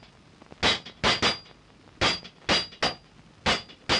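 A hammer striking metal: about eight sharp, ringing blows at an uneven pace, some in quick pairs.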